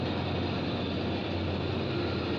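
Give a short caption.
Passenger coaches of a train hauled by a Henschel diesel locomotive passing close at speed.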